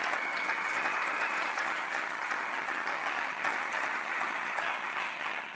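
A room of onlookers applauding steadily with dense clapping, dying away near the end.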